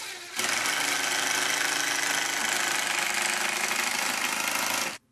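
Cordless impact driver sinking a long wood screw into plywood. The motor runs lighter for the first moment, then the impact hammering starts about half a second in as the screw bites. It goes on steadily and cuts off sharply near the end as the screw seats.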